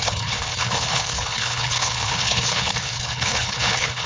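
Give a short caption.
Shower water spraying steadily onto long wet hair, a continuous even hiss.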